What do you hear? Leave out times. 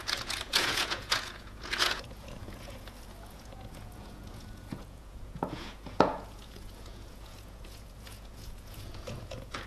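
Hands pulling apart and kneading soft, oiled yeast dough for Easter paska, with irregular bursts of crinkling handling noise.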